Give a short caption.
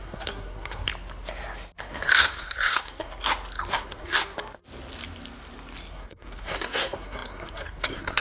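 Close-miked eating: a person chewing and biting mouthfuls of rice pilaf eaten by hand, with many crisp crunches and crackles.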